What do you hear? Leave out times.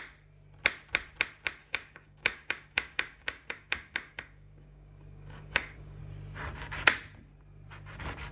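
Kitchen knife chopping onion on a wooden cutting board.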